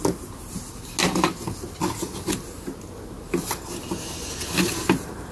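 Irregular plastic clicks and knocks from hands pulling and working a plastic connector part in a car's engine bay, the sharpest knock about a second in and a few more near the end.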